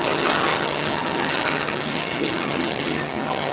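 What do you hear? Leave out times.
Freight train's covered hopper cars rolling slowly through a curve, the wheels squealing against the rail with a steady high squeal and some clacking over the rail joints.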